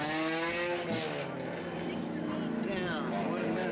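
Car engines running: one engine note rises and falls in pitch in the first second, a steady engine tone holds from about a second and a half on, and another engine climbs quickly in pitch about three seconds in.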